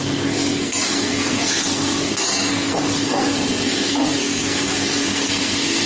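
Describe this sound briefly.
A spatula knocking and scraping against steel woks while potato curry is stirred, irregular clinks and taps.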